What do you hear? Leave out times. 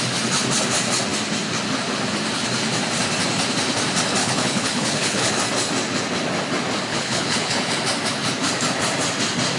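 Coal hopper cars of a Union Pacific freight train rolling past: a steady noise of steel wheels on rail with rapid clicking over the rail joints.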